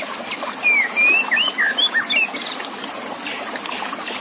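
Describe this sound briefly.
White-rumped shama singing a continuous run of phrases, fast trills and sliding whistled notes, over a steady trickle of running water.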